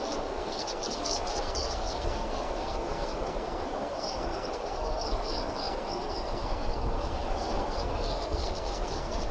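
Fast, high river current rushing steadily, with a low rumble underneath and quick high chirps coming and going over it.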